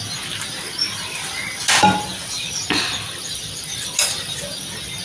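A spoon clinking lightly against a small steel bowl, three short clicks about a second apart, while kani flour is stirred into water; otherwise near quiet.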